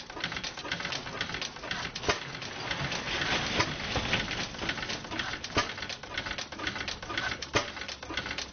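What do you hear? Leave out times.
1911 Tangye AA 'Benzoline' single-cylinder stationary petrol engine running on its original magneto ignition, with a rapid, steady mechanical clatter.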